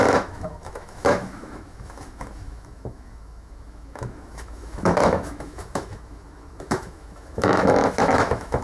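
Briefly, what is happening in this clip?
Irregular knocks, creaks and rustles of someone moving about inside a small wooden cabin, coming in clusters with quieter gaps between them.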